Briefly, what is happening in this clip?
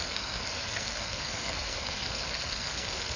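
Fountain jets spraying and falling back into a pond: a steady, unbroken rush of splashing water, with a low rumble underneath.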